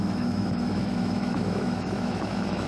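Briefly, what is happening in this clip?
Inada Robostic HCP-D6D massage chair's electric motors running with a steady low hum.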